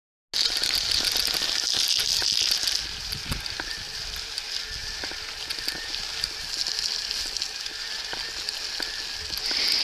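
An electric mountain bike's tyres rolling over a dirt track: a steady crackling hiss with many small clicks and rattles. It cuts in suddenly just after the start and is loudest for the first couple of seconds.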